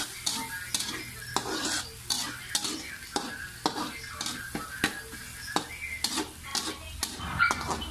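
Metal spatula scraping and knocking against a wok about twice a second while minced garlic and shallots sizzle in hot oil, being sautéed until fragrant.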